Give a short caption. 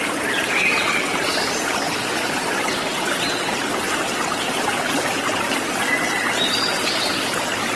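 Steady running, trickling water, with short high bird chirps now and then over it.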